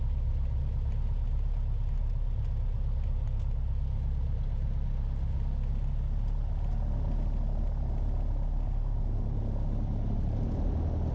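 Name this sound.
aircraft engine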